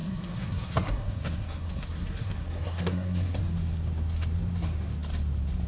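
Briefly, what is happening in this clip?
Low steady rumble of city traffic and wind.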